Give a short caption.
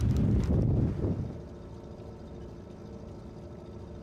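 Wind buffeting the microphone and handling knocks as a hand reaches for the camera.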